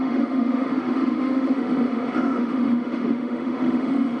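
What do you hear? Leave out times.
Motorboat engine running steadily under way, an even drone that does not change.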